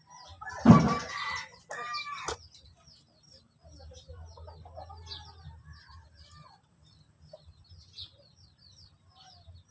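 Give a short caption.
Chickens clucking in a run of quick repeated calls.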